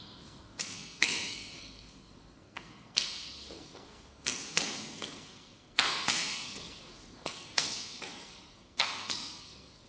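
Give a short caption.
Hands and forearms slapping against each other in a Filipino boxing hubud lubud flow drill, as parries, checks and taps meet the partner's arms.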